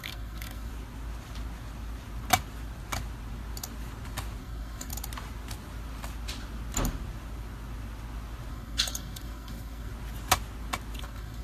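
Scattered clicks of a computer keyboard and mouse, a dozen or so at uneven intervals, over a steady low hum.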